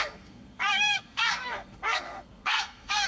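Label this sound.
puppy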